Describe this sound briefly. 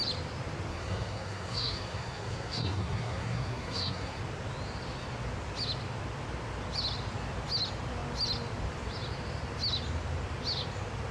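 House sparrow nestling begging for food.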